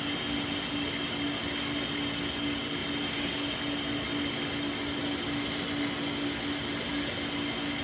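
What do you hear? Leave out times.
Aquarium tanks heard up close: a steady hum from the tank pumps and filters over a constant even hiss, unchanging throughout.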